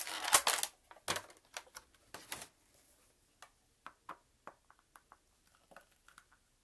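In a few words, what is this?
plastic packaging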